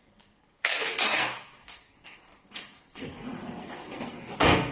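Sticky tape pulled off the roll with a rip about half a second in, then small handling clicks, and a kitchen drawer pulled open, ending in a sharp knock near the end.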